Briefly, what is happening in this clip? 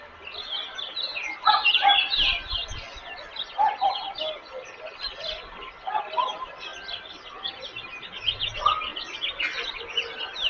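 Several birds chirping and calling, many short overlapping chirps and trills.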